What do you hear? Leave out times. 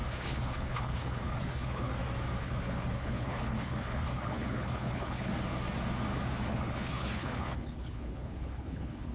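Steady low hum and rumble of a river cruise ship's engines, heard from the deck.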